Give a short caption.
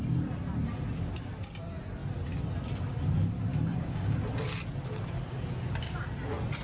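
Busy street background: a steady low rumble of traffic with indistinct voices and occasional clatter.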